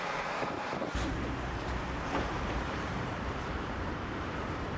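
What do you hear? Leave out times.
Road and wind noise heard from inside a moving vehicle, a steady rushing.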